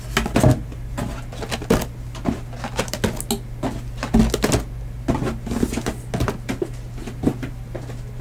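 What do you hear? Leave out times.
Shrink-wrapped cardboard boxes of trading cards being handled and set down on a table mat: irregular knocks and taps with crinkling plastic wrap.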